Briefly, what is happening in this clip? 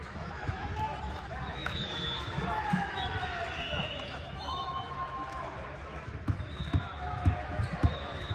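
Volleyball play in a large, echoing sports hall: voices of players and spectators calling out across the courts, with repeated thuds of volleyballs being struck and bouncing on the hardwood floor.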